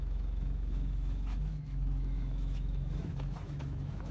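Bus engine running, heard from inside the passenger saloon as a steady low drone that shifts slightly in pitch, with a few short clicks and rattles.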